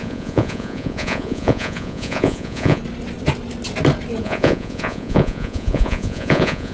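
Hands kneading flour-tortilla dough in a plastic mixing bowl: soft squishing thumps as the dough is pressed and squeezed, one every half second to a second.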